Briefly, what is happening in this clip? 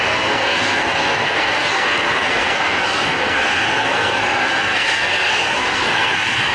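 Airbus A321 airliner's twin jet engines at taxi power as it rolls slowly past: a steady whine and rush, with a steady droning tone held underneath.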